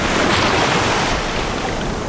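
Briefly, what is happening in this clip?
Small surf waves breaking and washing up the sand, with wind buffeting the microphone.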